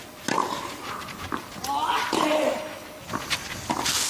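Tennis ball struck hard by racket twice, about two seconds apart, the second shot with a player's grunt; light taps of footsteps and ball bounces on clay near the end.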